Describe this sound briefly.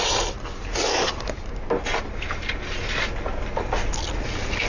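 A man eating cup ramen with chopsticks.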